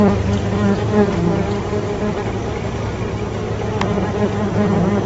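Yellow jacket workers buzzing around their paper nest, a faint drone that wavers in pitch. The wasps are stirred up and coming out to sting.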